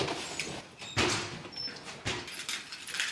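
Cardboard parcels being pulled out of a metal parcel locker and set down on the floor: several separate scrapes and knocks of boxes against the metal compartment.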